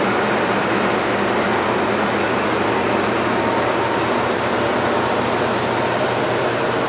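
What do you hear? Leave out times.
Vietnam Railways D19E diesel-electric locomotive running at idle, a loud steady engine and cooling-fan noise that grows slowly fainter.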